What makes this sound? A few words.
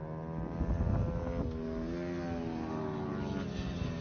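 pit bike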